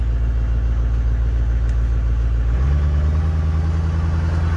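LB7 Duramax 6.6-litre V8 turbo-diesel idling after a cold start, heard from inside the cab. About three seconds in, the idle steps up to a higher, steady speed as the high idle is switched on.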